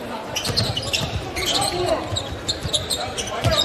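Basketball being dribbled on a hardwood court, with repeated sharp bounces over the murmur of an arena crowd and indistinct voices.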